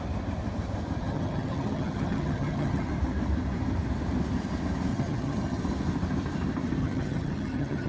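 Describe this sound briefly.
Cars of a mixed freight train (covered hoppers, lumber flatcars, boxcars) rolling past: a loud, steady rumble of steel wheels on rail.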